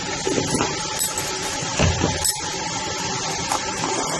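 A few faint, sharp clinks and light knocks of a metal spoon against a steel bowl.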